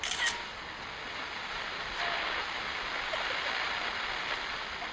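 Rushing water that cuts in suddenly out of silence with a brief louder burst, then settles into a steady, dense rush with faint squeaky trickles in it.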